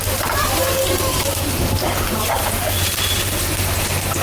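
Arbi leaf roll slices (patode) sizzling steadily in shallow oil in a frying pan, with a few short clicks of a metal spatula against the pan as they are turned over.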